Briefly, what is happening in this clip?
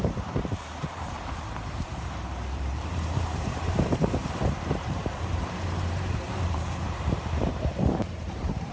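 Inside a pickup truck's cab in four-wheel drive, crawling over a rough gravel and rock track.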